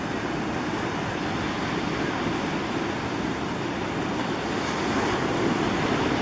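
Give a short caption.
Ocean surf breaking and washing in the shallows.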